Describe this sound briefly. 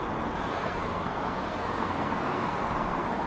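Tram in motion: steady rumble and running noise.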